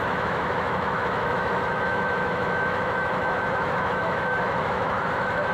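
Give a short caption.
Fire truck engine running steadily with a constant hum.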